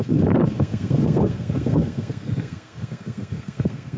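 Wind gusting across a phone's microphone, a loud, uneven rumbling buffet that is strongest about half a second in and eases off after about three seconds.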